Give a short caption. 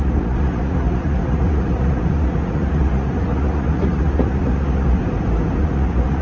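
Steady in-flight cabin noise of an Airbus A320neo heard from a window seat: an even rush of airflow and engine noise with a low rumble, unchanging throughout.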